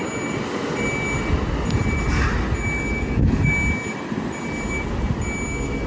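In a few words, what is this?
truck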